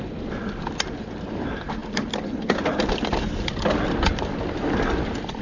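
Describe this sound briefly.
Mountain bike rolling fast down a dirt singletrack: tyre noise on the dirt with the bike's chain and parts rattling and many sharp clicks and knocks over bumps.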